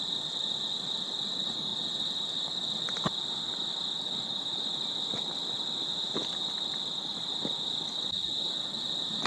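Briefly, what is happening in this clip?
Crickets trilling steadily in a continuous high-pitched chorus.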